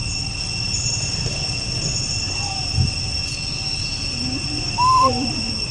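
Steady insect drone at two high pitches, with a short high chirp just after the start and a brief warbling animal call about five seconds in.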